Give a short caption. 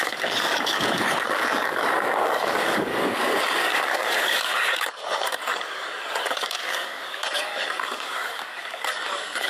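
Skateboard wheels rolling over concrete, with sharp clacks of the board striking the ground. The rolling is loud and steady.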